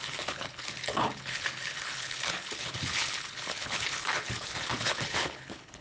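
Bubble-wrap pouch being cut with scissors and crinkled open by hand: a dense crackling rustle of plastic with a few sharper clicks, dying down near the end.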